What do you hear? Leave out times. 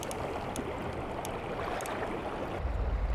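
Small waves lapping on a rocky lake shore.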